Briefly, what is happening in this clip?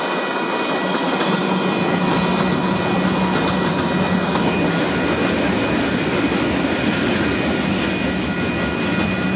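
Union Pacific freight cars rolling past on jointed rail: a steady rumble and clickety-clack of wheels on rails.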